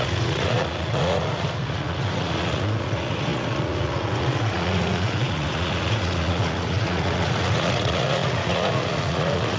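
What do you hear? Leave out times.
Several demolition derby cars' engines running and revving together, pitch rising and falling as they accelerate, with a few sharp crunches of cars hitting one another.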